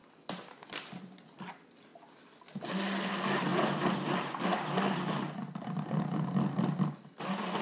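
Stick blender running in a small cup of soap batter, mixing in titanium dioxide: one burst of about four seconds, a brief stop, then a second burst of just over a second. A few light knocks come before it starts.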